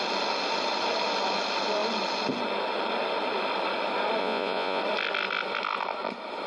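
Sony ICF-2001D shortwave receiver on a weak AM broadcast: steady static and hiss with a voice faint beneath it. About five and a half seconds in comes a short burst of crackle and a brief drop in level as the receiver is retuned from 11660 to 12005 kHz, then the hiss returns.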